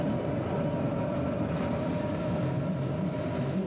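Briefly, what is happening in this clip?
Rhaetian Railway Bernina line train running through a tight curve, heard from an open window: the steel wheels squeal in high, steady whistling tones that come and go several times, over the constant rumble of the running gear.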